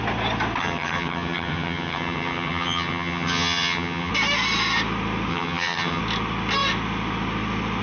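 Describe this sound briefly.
Diesel engines running steadily.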